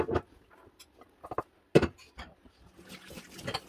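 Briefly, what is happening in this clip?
Wire whisk stirring a thick vegetable batter in a glass bowl: wet mixing sounds broken by irregular knocks and clicks of the whisk against the glass, a few of them louder.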